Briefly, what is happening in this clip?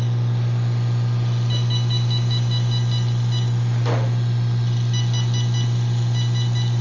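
Nordlys FRAX 1940 fractional laser firing as its roller-tip handpiece is passed over the skin.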